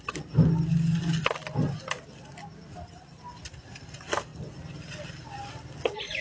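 Dry red dirt chunks crushed in the hands and crumbling into a tub of water: many sharp, irregular crunches and cracks with grit falling into the water, over a steady low hum.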